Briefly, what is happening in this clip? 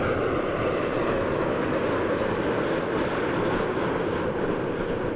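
Boeing 787-8 Dreamliner on final approach, its twin turbofan engines growing steadily louder as it comes nearer, with a thin high whine over the jet noise.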